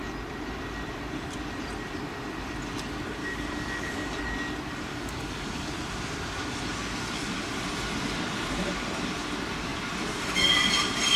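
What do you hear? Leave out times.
WESTbahn Stadler KISS double-deck electric multiple unit pulling out and moving off.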